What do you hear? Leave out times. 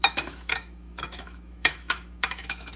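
Metal spoon stirring sugar and water in a glass dish, clinking and scraping against the glass again and again.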